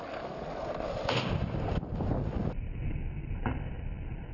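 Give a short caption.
Skateboard wheels rolling on asphalt, with sharp clacks of the deck against the ground.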